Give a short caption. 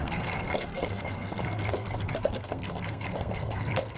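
Marbles rolling and clacking down a carved wooden zigzag track, a dense run of rapid, irregular clicks and rattles over a low steady hum.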